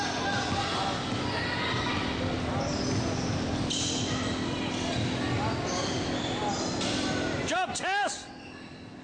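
Basketball bouncing on a hardwood gym court amid crowd and bench chatter in a large hall. About seven and a half seconds in comes a quick run of sneaker squeaks on the floor.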